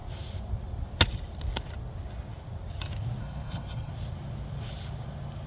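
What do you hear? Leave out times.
Pickaxe striking a tree stump while digging it out.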